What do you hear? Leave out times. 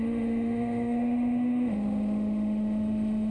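Hill-climb competition cars accelerating hard past the roadside, the engine notes rising and dropping sharply at each gear change.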